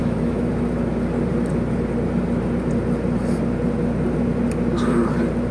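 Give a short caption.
Steady electrical or fan-like hum running under the whole stretch, with a few faint wet clicks of chewing and mouth sounds.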